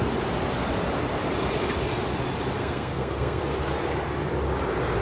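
Steady road traffic noise, a continuous rumble and hiss of passing vehicles.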